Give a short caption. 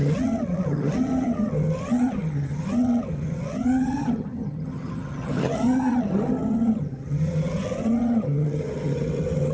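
5-inch FPV racing quadcopter's brushless motors and propellers whining, recorded by its onboard GoPro, the pitch constantly swooping up and down as the throttle is worked through fast turns.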